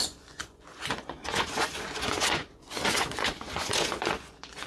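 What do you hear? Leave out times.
A folded paper instruction manual rustling and crackling as it is unfolded by hand, a run of irregular crinkles.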